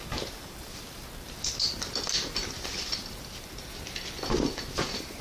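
A Seattle Sports Explorer 40-liter dry bag being opened and handled: a few sharp crinkling clicks about two seconds in, then a louder rustle and thump about four and a half seconds in.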